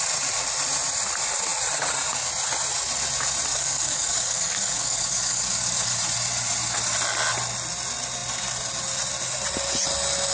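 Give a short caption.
The motor and gear mechanism of a Bandai tin toy Chevrolet police car run steadily as the toy moves, with a few faint clicks along the way.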